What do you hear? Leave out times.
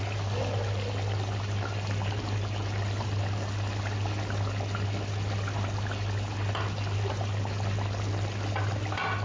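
Beef curry broth boiling hard in a metal pot, bubbling with a steady wash of sound over a low hum, broken by a scattering of sharp clicks and pops.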